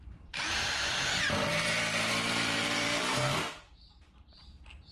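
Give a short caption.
Cordless drill driving long wood screws into pressure-treated 2x6 lumber.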